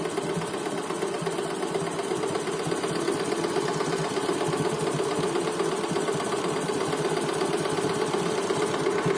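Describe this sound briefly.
A tractor-drawn tar boiler rig running steadily: the diesel tractor engine and the boiler's oil-fired burner together give a loud, even, fast mechanical chatter without a break.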